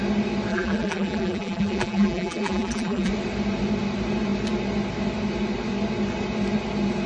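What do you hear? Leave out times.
Small, faint clicks and ticks of hand work as a weeding tool picks strips of transfer-tape masking off a laser-scored plywood round, over a steady low hum.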